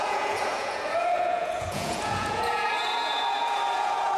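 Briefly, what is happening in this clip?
Volleyball match in a large echoing sports hall: voices shouting and calling, sharp ball strikes, and several short high whistle tones from the referee.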